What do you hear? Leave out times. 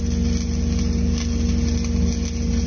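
Mechanized orbital pipe-welding carriage arc-welding a pipeline joint: a steady low hum with a constant crackle of the welding arc.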